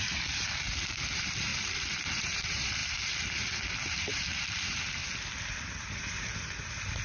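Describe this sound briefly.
Bacon medallions and tattie scones sizzling in a cast iron griddle pan over a campfire.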